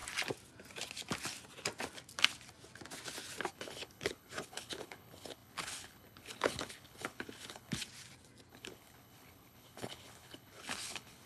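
Paper slips rustling and crinkling as they are handled and unfolded by hand, with many short, irregular crackles.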